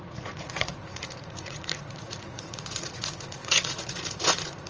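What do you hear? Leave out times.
Plastic wrapper of a baseball card pack being torn open and crinkled in the hands.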